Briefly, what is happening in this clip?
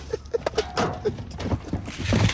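Rustling and crinkling of plastic candy packaging and cardboard boxes as they are dug through and moved by hand, in irregular bursts, with a few brief indistinct voice sounds.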